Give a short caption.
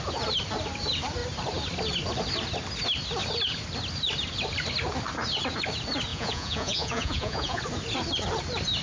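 A flock of chickens feeding.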